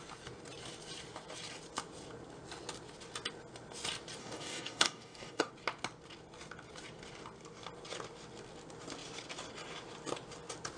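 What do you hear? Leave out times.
Packaging of a chicken pot pie being opened and handled by hand: scattered sharp clicks, taps and short rustles of cardboard and plastic.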